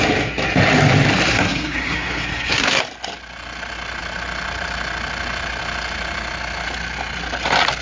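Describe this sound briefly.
Battery-powered Trackmaster toy train set running with a steady motor whir.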